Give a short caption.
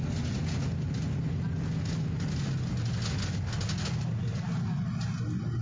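Bus engine and road noise heard from inside the moving bus, a steady low drone.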